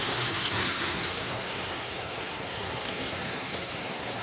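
Steady rain falling on a wet street: an even hiss of drops, a little louder in the first second.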